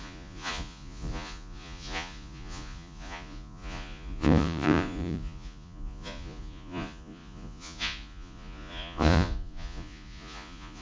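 Scattered clicks and knocks of things being handled, with two louder thumps close together about four seconds in and another about nine seconds in.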